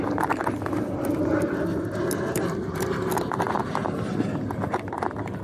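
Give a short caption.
Ratchet with a swivel socket clicking in quick runs.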